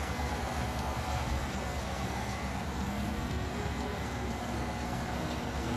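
Case IH combine harvester running, its diesel engine and threshing machinery making a steady low drone as it moves off to harvest another row of soybeans.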